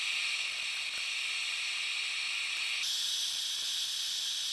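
A steady high hiss with no hammer blows in it, stepping higher in pitch about two and a half seconds in.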